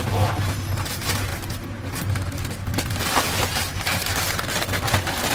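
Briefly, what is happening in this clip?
Plastic bags and grocery wrapping crinkling and rustling in irregular bursts as groceries are handled and lifted out of a tote bag, over a steady low hum.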